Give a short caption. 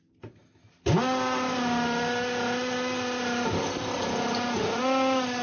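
Bosch GSB 120-LI 12V cordless combi drill in hammer mode, running an 8 mm masonry bit into a hollow clay brick.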